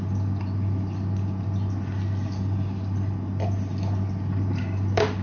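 Plastic spoon scraping and scooping soft ice cream in a paper tub and bowl, with two sharp taps of the spoon about a second apart near the end, over a steady low hum.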